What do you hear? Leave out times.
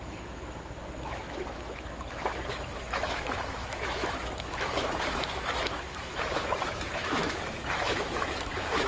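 Running water of a spring-fed stream rushing steadily, with a low rumble on the microphone.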